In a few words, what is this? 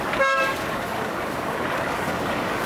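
vehicle horn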